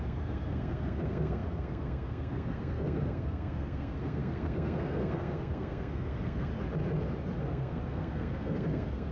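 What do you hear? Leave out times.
Double-stack intermodal container train rolling across a steel girder bridge, its cars making a steady rolling noise.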